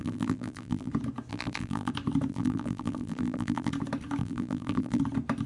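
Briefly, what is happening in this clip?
Typing on a BOK.CP custom mechanical keyboard with a brass plate, lubed Healios linear switches and GMK keycaps.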